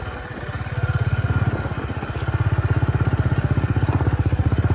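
Motorcycle engine running under way on a dirt track, with a rapid, even exhaust pulse that grows louder about a second in and again midway.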